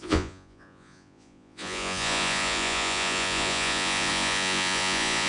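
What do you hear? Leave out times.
A few sharp knocks and clicks.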